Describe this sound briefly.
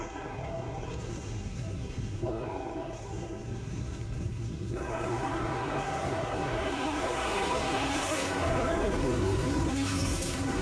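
Union Pacific diesel freight locomotives approach with their engines rumbling and sound their multi-note horn in the long, long, short, long pattern of a grade-crossing signal.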